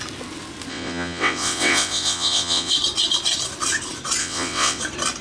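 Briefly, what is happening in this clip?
Metal spatula stirring and scraping a thick lentil filling against the side of a metal karahi.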